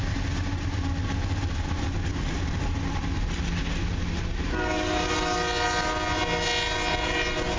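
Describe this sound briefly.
Coal train hopper cars rolling past close by, a steady low rumble.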